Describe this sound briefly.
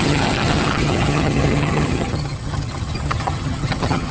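Maruti Gypsy 4x4 driving on a dirt road: its engine runs low under the crunch of the tyres, with scattered clicks from the road surface.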